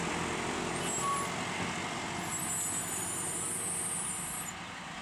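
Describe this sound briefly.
Diesel engine of a heavily loaded lorry running steadily under load as it crawls round a hairpin bend.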